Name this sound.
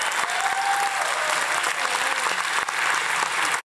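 applause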